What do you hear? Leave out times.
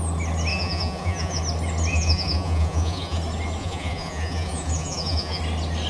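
Several songbirds singing.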